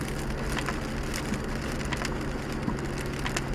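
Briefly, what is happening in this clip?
Car cabin noise in heavy rain: steady road and tyre noise on a wet motorway with a constant crackle of raindrops and spray hitting the windscreen while the wipers run.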